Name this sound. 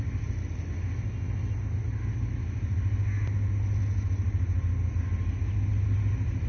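diesel locomotive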